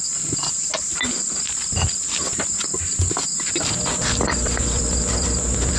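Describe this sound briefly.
Insects chirring steadily at a high pitch, with scattered sharp clicks and knocks.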